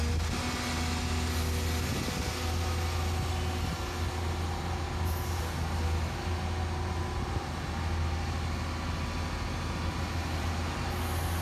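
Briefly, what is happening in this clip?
Caterpillar M322D wheeled excavator's Cat C6.6 diesel engine running steadily while the hydraulics work the boom and stick.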